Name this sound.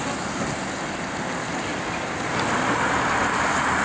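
road traffic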